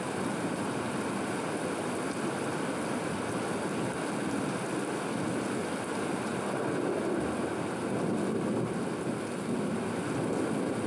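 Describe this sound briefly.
Steady rain falling on a paved courtyard and its potted plants: a continuous dense hiss that swells gently a few times.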